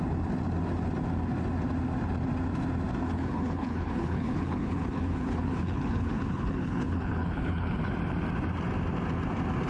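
Yanmar combine harvester's diesel engine running steadily while it cuts rice, a constant low drone with no change in pace.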